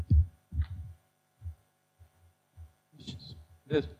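Low, dull thumps and bumps of a microphone being handled, loudest in the first second. A few faint words start near the end.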